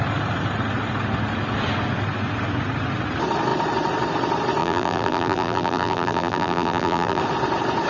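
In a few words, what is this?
truck engine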